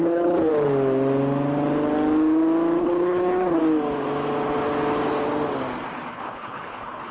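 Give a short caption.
Performance car engines and exhausts as cars drive off.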